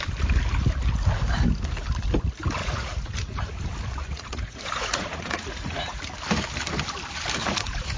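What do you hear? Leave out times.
Water splashing and streaming as a metal-framed mesh fish trap is hauled up out of the sea beside the boat. Wind rumbles on the microphone throughout, with occasional knocks.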